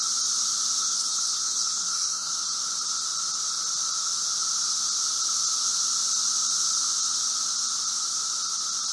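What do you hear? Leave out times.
Steady, even chorus of Brood V 17-year periodical cicadas, Magicicada septendecim among them, with a constant low buzz and a higher hiss layered over it.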